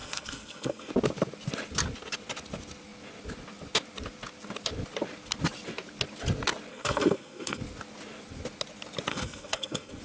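Plastic air filter housing lid being pressed into place and its spring clips snapped shut: a string of irregular sharp clicks and plastic knocks.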